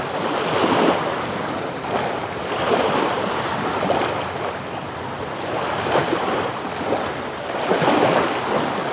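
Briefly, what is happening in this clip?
Small Black Sea waves washing onto a shallow sandy shore.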